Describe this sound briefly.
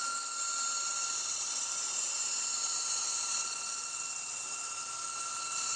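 Laguna CNC wood lathe turning a baseball bat: the cutting spindle gives a steady high whine as it cuts the spinning wooden blank, over the continuous rush of the dust collector and the lathe.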